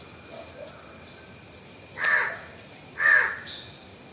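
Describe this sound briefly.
A crow cawing repeatedly.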